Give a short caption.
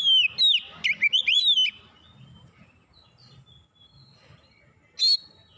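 Oriental magpie-robin singing.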